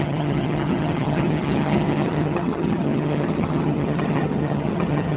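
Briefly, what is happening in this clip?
Broad-gauge diesel-hauled oil tanker freight train passing close by.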